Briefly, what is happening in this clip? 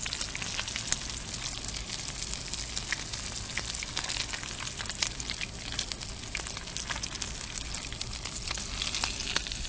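Potato-chip-crusted mangrove snapper fillets shallow-frying in hot oil in a steel wok, sizzling and crackling steadily.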